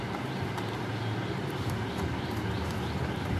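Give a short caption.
Steady low rumbling hum in the background, with a few light ticks of cardboard card packaging being handled.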